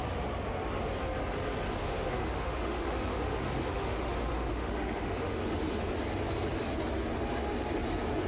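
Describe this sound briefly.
Two vintage Victorian Railways diesel-electric locomotives, X31 and T378, with EMD engines, pulling away under power with a heritage passenger train.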